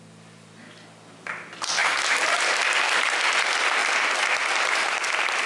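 The last chord of a Selmer-Maccaferri-style gypsy jazz acoustic guitar dies away. About one and a half seconds in, an audience breaks into loud applause.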